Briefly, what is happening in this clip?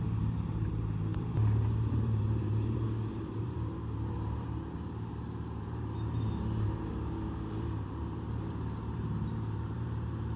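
Case 125B excavator's diesel engine running under working load as the bucket digs out tree stumps. The engine note swells and eases several times as the hydraulics take up the load.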